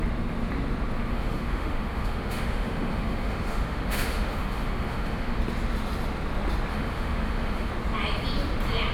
大同醫院, Kaohsiung City - In the hospital lobby
In the hospital lobby